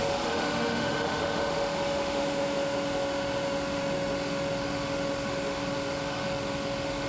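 Mahindra Blazo BS4 truck's diesel engine held at high revs in a steady run, with the revs dropping back near the end. The boost pressure barely rises while it revs, the sign of a damaged turbocharger turbine wheel.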